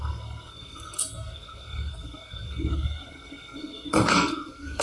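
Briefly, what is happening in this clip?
Small metallic clicks as steel tweezers set a phone motherboard's metal shield cover down onto the circuit board: a faint click early.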